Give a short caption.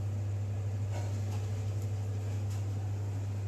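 A steady, loud low machine hum that does not change, with scattered faint clicks over it.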